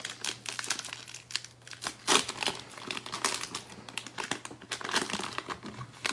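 Foil wrapper of a Topps Series 1 baseball card pack crinkling and tearing as it is pulled open by hand, in a string of irregular crackles, loudest about two seconds in and again near five seconds.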